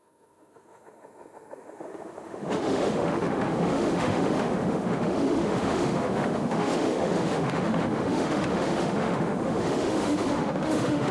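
Amtrak Surfliner passenger train approaching and then rolling directly over a microphone lying between the rails. A rumble builds for about three seconds, then the wheels and undercarriage pass overhead in a very loud, dense rush that holds steady and starts to fall away just before the end as the last car clears.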